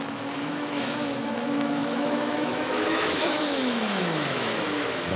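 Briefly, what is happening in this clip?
The swapped single-turbo Toyota 2JZ-GTE straight-six of a drifting GT86, revving hard and repeatedly rising and falling in pitch as the throttle is worked through the slides. Under it is a steady hiss of tyres throwing spray off wet tarmac.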